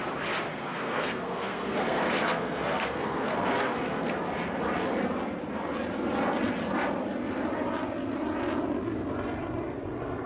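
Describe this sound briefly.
EF-18 Hornet fighter jet flying past, its two General Electric F404 engines making loud rushing jet noise.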